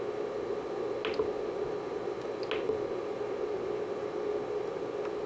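Front-panel buttons of a Rigol DS1104Z-S Plus oscilloscope being pressed: three sharp clicks, each with a softer click just after, over a steady faint hum.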